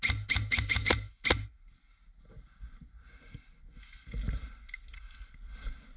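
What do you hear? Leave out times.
Suppressed Krytac M4 Trident SPR Mk2 airsoft electric gun firing: quick single shots.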